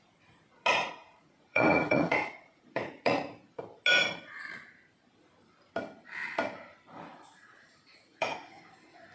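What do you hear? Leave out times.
Metal knife cutting a set biscuit pudding in a glass dish: repeated sharp clinks and scrapes as the blade strikes and drags on the glass, at irregular intervals.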